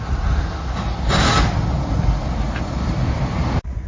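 Outdoor background noise: a steady low rumble with one brief, louder rushing sound about one and a half seconds in. It cuts off abruptly just before the end.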